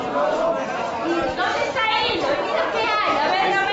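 Speech and chatter of several voices in a room, with a higher-pitched voice standing out in the second half.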